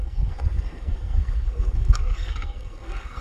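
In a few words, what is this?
man's voice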